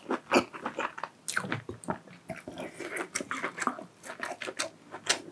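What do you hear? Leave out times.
Close-miked eating sounds.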